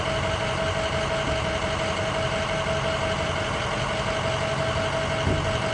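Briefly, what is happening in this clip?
A 6.0-litre Power Stroke turbo-diesel V8 in a 2006 Ford F-350, heard from beside its tailpipe, idles steadily.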